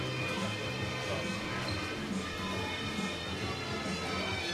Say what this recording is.
Ambient sounds of sea and people and amusements at Herne Bay, Kent, UK in the last week of July 2021. Things were probably a little quieter than usual because of coronavirus even if the official lockdown ended a week or so earlier.
ambient, Kent, field-recording, Herne-Bay, seaside